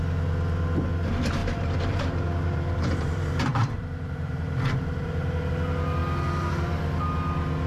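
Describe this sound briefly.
Tracked skid steer's diesel engine running, heard from inside the cab.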